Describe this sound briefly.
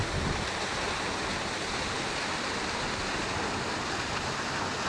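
Steady rushing of a tall stepped waterfall, about 50 m high, pouring into its plunge pool; the tone of the rush shifts a few times.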